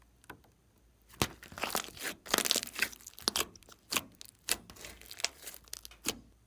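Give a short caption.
Slime being squished and pulled by hand, making irregular sticky clicks and crackling pops.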